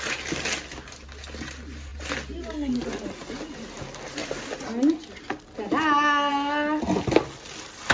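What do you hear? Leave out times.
Cardboard shipping box being opened by hand.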